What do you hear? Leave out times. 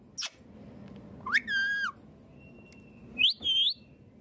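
Male rose-ringed (Indian ringneck) parakeet calling.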